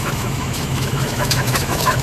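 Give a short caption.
Light, scattered crunching of footsteps on gravel, over a faint steady low hum.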